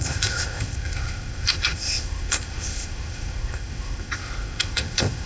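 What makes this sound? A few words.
ratchet wrench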